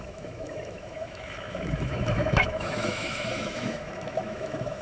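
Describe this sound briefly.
Scuba diver breathing through a regulator underwater, recorded by the underwater camera.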